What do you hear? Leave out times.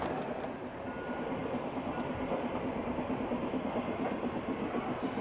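Gauge 1 model trains running on the layout's track: a steady rolling rumble and hum.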